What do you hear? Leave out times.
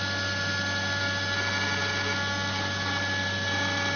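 CNC router spindle running and its bit cutting through a plywood sheet, a steady machine whine over a constant low hum.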